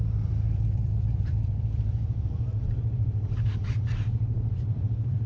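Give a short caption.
Jet boat's 6.2-litre V8 running steadily at low revs.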